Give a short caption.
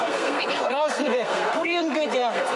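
A woman speaking, with crowd chatter behind her.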